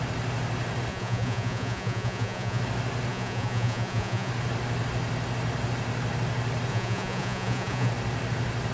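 A steady low hum with an even hiss over it, unchanging throughout, like a fan or mains hum in the room.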